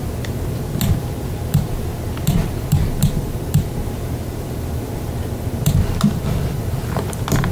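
Computer mouse and keyboard clicking: about ten sharp, separate clicks at irregular intervals, with a pause of about two seconds in the middle, over a faint low hum.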